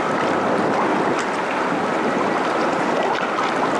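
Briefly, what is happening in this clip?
Choppy river water sloshing and lapping, with an unbroken thin high tone running through it.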